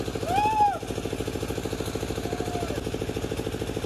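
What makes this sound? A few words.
engine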